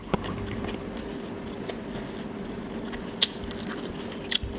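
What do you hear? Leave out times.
Close-up mouth sounds of someone eating by hand: chewing and biting adobong sitaw (string beans braised in soy and vinegar) with rice, with scattered sharp clicks and smacks. A steady low hum runs underneath.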